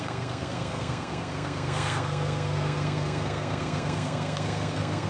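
An engine running steadily with a low hum. About two seconds in, a short scratchy rub, the sound of a drawing stick shading on paper.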